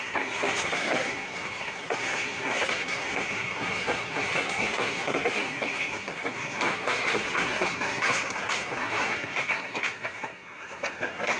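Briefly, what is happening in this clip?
Wheels of a Pakistan Railways passenger coach clattering irregularly over rail joints and points, heard close up from the open doorway of the moving train.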